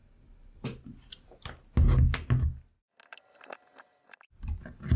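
Hands handling stickers and a 3D-printed plastic mouse shell: rustles, light clicks and knocks, loudest about two seconds in, with a brief faint squeak about three to four seconds in, then more handling thumps near the end.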